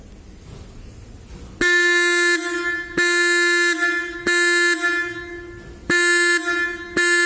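Electric bike horn with a pesticide-sprayer cap bolted to the centre of its disc, changing its tone. It is sounded from a battery in five short blasts of about a second or less, starting about one and a half seconds in, each one a steady, buzzy note.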